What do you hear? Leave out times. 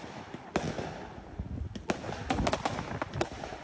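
Fireworks display.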